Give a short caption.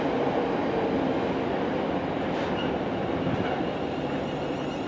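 London Northwestern Railway Class 350 Desiro electric multiple unit running into the platform and slowing, a steady rumble of wheels and motors that fades gradually.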